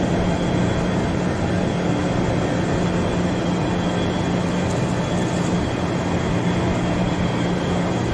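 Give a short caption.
Heavy-duty vertical lathe running while turning a large metal ring: a loud, steady machine drone with a constant low hum and no letup.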